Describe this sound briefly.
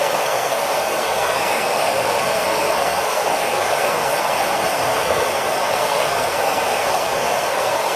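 Handheld hair dryer switched on.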